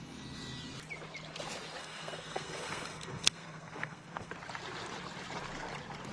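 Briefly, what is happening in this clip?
Bow-mounted electric trolling motor humming steadily.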